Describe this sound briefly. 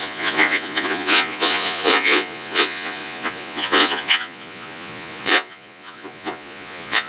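A small metal lamp being handled apart.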